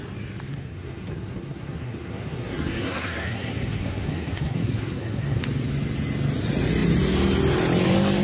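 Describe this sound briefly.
Motorbike traffic running along a city street.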